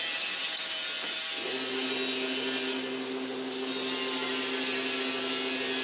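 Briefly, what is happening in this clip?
Automatic chain link fence weaving machine running: a steady motor hum over an even mechanical noise.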